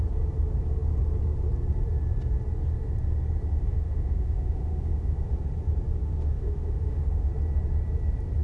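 Steady low rumble of de-icing trucks at work on an Airbus A320-232, with a faint, steady high whine over it.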